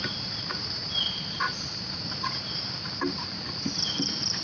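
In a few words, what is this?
insects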